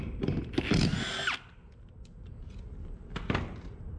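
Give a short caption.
Cordless power tool with a socket spinning the lug nuts off an ATV's front wheel.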